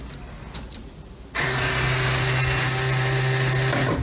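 LEGO Mindstorms EV3 robot's electric motor and gear train whining steadily for about two and a half seconds as it drives the parallelogram-linkage arm down, starting about one and a half seconds in and stopping with a sharp click. Faint clicks come before the motor starts.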